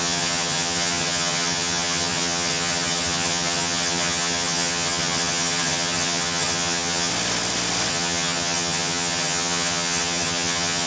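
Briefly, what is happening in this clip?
A machine running steadily: a constant low hum with a hiss over it, without a break or change.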